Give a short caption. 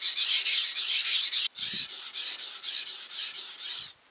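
Chef's knife blade scraped back and forth on the coarse side of a wet whetstone.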